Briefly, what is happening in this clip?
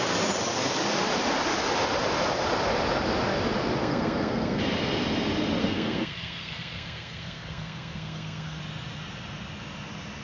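Twin jet engines of a landing Boeing 737-800 passing low overhead: the noise builds.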